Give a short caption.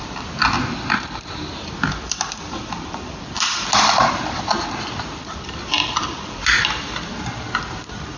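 Irregular small clicks and taps of cable connectors being pried and unplugged from a ThinkPad T460s mainboard with a screwdriver tip.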